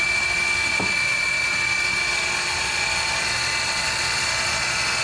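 Refrigeration vacuum pump running steadily with a constant high whine, pulling a vacuum on a rebuilt AC condenser's refrigerant lines.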